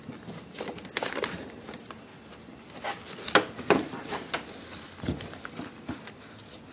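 Scattered sharp plastic clicks and scrapes, with work gloves rustling, as a pick and gloved fingers work at the plastic tabs and fittings of a fuel pump module.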